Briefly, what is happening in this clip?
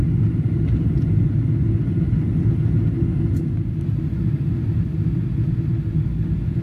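Steady low cabin noise of a Boeing 777-300ER in the climb, heard from a window seat behind the wing: its GE90 engines and the airflow, with a few faint steady whines above.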